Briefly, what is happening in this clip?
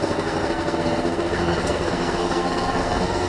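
A small engine running steadily, its pitch shifting only a little, over road and wind noise.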